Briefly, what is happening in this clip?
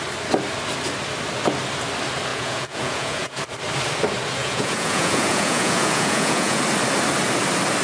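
Steady rush of the Great Falls of Tinkers Creek, first heard from inside the stone tunnel with a few faint taps.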